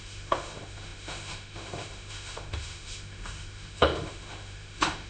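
Rolling pin rolling out yeast dough into flatbreads on a floured countertop, with several sharp knocks of the pin against the counter; the loudest comes a little past three and a half seconds in.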